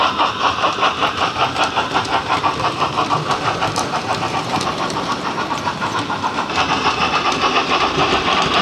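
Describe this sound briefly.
Steam-locomotive exhaust from a Wheeltappers DCC sound decoder in a Bachmann J11 model, played through the model's small speaker.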